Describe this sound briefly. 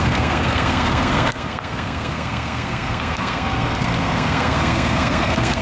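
Diesel fire engine running steadily at a fully involved house fire, under the constant crackle and snapping of the burning structure.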